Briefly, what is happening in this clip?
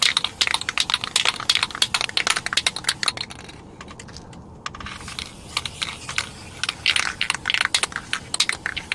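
An aerosol spray paint can being shaken hard, its mixing ball rattling in quick runs of clicks.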